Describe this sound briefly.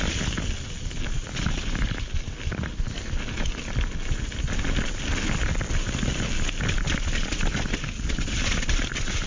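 Mountain bike riding fast down a dirt trail. Tyres rumble over wet dirt, and the bike clatters and rattles over roots and bumps in a steady run of sharp clicks.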